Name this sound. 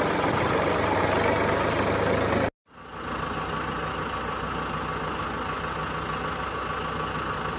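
engine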